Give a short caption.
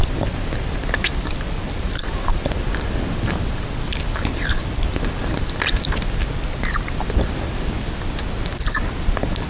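Close-miked mouth sounds of a hard lollipop being sucked and licked: irregular wet clicks and smacks of lips and tongue on the candy over a low steady hiss from the tiny microphone.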